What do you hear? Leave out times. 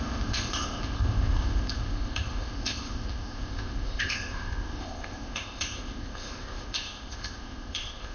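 Eating sounds at a table: a spoon clinking and scraping against ceramic plates and bowls, scattered light clicks and taps.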